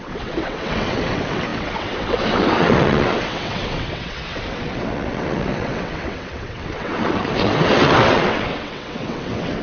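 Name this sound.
ocean waves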